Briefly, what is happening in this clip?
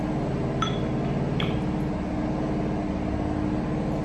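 A steady low machine hum made of several fixed tones.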